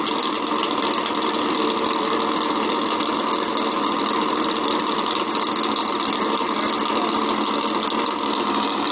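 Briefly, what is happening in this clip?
Race car engine idling steadily at the starting line, with small drifts in revs.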